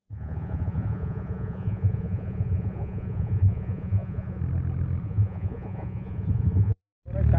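A steady low rumble with a constant faint hum that cuts off suddenly near the end. After a brief silence a goat begins to bleat.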